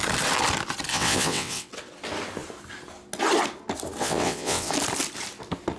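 A sealed trading-card hobby box being opened by hand: its plastic wrap crinkling and tearing, and the cardboard lid tearing open. The longest burst of rustling comes in the first two seconds, with a short loud tear about halfway through and smaller crackles after.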